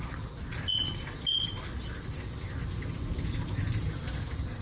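Two short, high chirps about half a second apart, a second in, over a steady low rumble of heavy rain.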